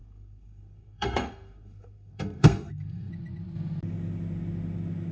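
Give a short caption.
Microwave oven being started.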